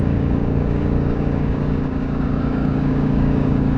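2017 Indian Scout Bobber's liquid-cooled V-twin running steadily at highway cruising speed, heard from the rider's seat with wind rush over the microphone.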